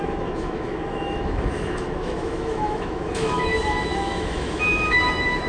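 Inside a Tokyu 5050 series subway car standing at a station platform: a steady low rumble and hum from the stopped train. A sharp click comes about three seconds in, followed by a few short steady tones.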